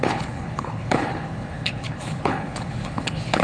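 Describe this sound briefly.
Tennis rally on a hard court.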